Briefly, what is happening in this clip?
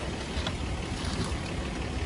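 Heavy diesel engine working under load over a steady low rumble.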